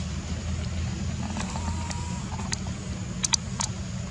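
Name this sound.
hum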